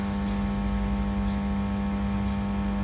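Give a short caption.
Steady electrical hum: one constant low tone with a stack of fainter overtones above it, unchanging throughout.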